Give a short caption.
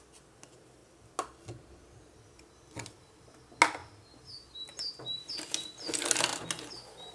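Small birds chirping outside in quick runs of high, falling notes, repeated several times.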